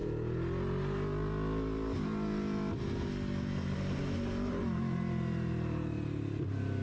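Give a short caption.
Yamaha MT-03 parallel-twin motorcycle engine through an SC-Project full CRT carbon exhaust, heard while riding. The engine note climbs and drops again and again as the bike accelerates and backs off.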